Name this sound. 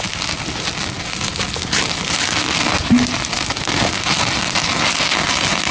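campfire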